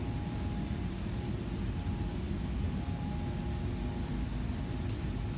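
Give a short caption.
Steel cord belt conveyor running: a steady, heavy rumble of the belt travelling over its troughing idler rollers, with a faint whine that comes and goes.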